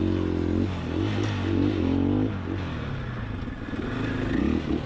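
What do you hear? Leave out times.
Husqvarna dual-sport dirt bike engine running under load up a rocky desert climb, its pitch rising and falling again and again with the throttle.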